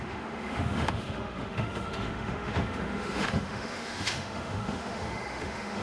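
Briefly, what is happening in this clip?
Garbage truck diesel engine and hydraulics running with a steady whine as the side-loader's hopper is packed with green waste.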